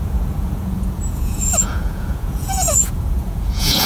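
Small dog whining in a few short, faint high whimpers, with a brief breathy puff of noise near the end: anxious crying at being separated from his person.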